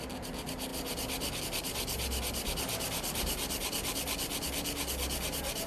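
Hand nail file rasping over a gel-coated nail in quick, even back-and-forth strokes, several a second, filing down the last high spot at the apex.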